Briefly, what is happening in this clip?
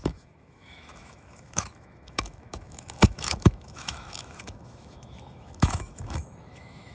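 Steel pry tool worked under asphalt roof shingles.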